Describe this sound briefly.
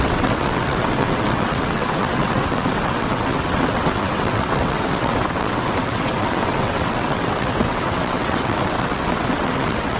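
Heavy tropical rain pouring down steadily, a dense, even hiss of rainfall.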